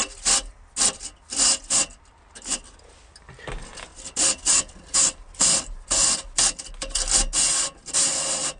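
Chimney brush on a flexible rod scraping up and down inside a 5-inch stainless steel stove pipe, scrubbing soot from its walls. A quick, uneven series of scraping strokes, with a short lull about two and a half seconds in.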